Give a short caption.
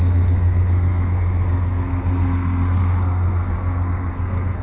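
Amtrak passenger cars rolling past at close range: a loud, steady, low rumble of wheels on rails.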